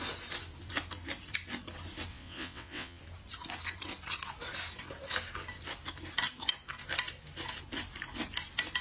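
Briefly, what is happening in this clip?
Wooden chopsticks clicking and scraping against a ceramic bowl while picking up the last of the food, many short irregular clicks, with chewing.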